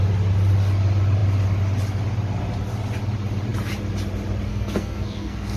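A steady low mechanical hum, like a motor or engine running, with a few faint clicks over it.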